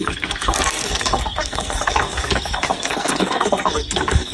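Water poured from a plastic bottle into a plastic jug, splashing unevenly as the jug fills.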